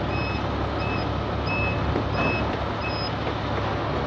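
Truck reversing alarm beeping steadily, about one and a half beeps a second, over the low rumble of truck engines; the beeping stops near the end.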